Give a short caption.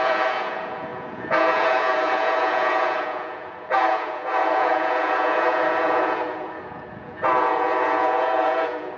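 Amtrak ALC-42 Charger locomotive sounding its multi-note air horn in a series of blasts, mostly long with a few short ones, as it approaches a road grade crossing.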